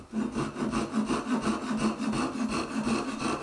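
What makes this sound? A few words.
hand saw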